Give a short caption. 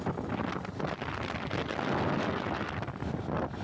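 Wind rushing over the microphone of a moving motorcycle, mixed with its engine and tyre noise at cruising speed.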